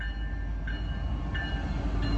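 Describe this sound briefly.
Two Union Pacific diesel locomotives passing close by, their engines and wheels rumbling louder as they go past.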